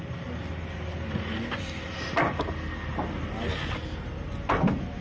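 Sawmill band saw running with a steady low hum, while two loud knocks, about two seconds apart, come from timber being handled at the saw.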